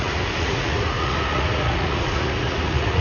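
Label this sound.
whistle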